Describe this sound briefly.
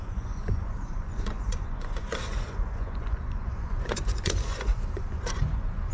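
Outdoor garden ambience: a steady low rumble of distant traffic, with scattered clicks and knocks.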